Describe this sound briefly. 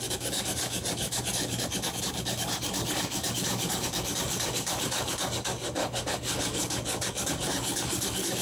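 Felt-tip marker scribbling on paper in quick back-and-forth coloring strokes, faint.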